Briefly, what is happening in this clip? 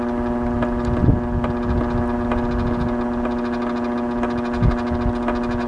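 Eureka Edge Kleener upright vacuum cleaner's motor running steadily, a constant hum with overtones that holds the same pitch throughout, with a few low thuds.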